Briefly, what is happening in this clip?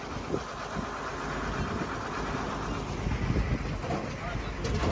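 Farm tractor towing a passenger wagon at low speed: a steady low engine rumble with the wagon rattling and a few sharp knocks.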